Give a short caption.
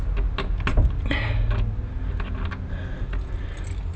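A bunch of keys jangling and clicking as a key is worked in the lock of a wooden door.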